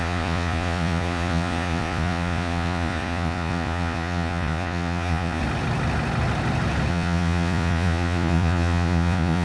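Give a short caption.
Cummins ISB 5.9-litre straight-six turbo diesel of a 1995 Ford F800 bucket truck running steadily.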